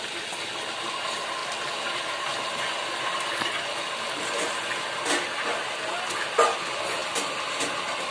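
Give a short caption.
Small tube-well drilling rig running: a steady rushing of water pumped through the hose and drill pipe, with a faint steady whine.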